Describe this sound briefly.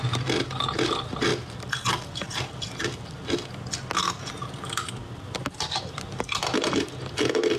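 A person biting and chewing hard clear ice.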